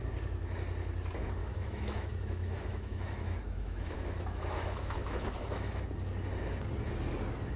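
Yamaha Ténéré 700's parallel-twin engine running steadily at low revs as the motorcycle creeps over an icy surface inside a stone tunnel.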